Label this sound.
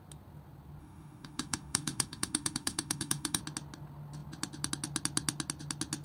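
palette knife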